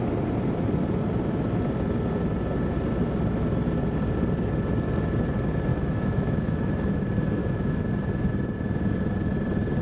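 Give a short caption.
Single-turbine helicopter (Eurocopter AS350 A-Star type) running steadily. A constant high turbine whine sits over the low drone of engine and rotor.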